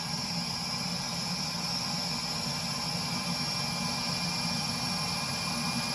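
Burnham Alpine gas boiler's combustion blower running steadily at purge speed, a constant whoosh with a faint high whine, as the control drives a purge cycle.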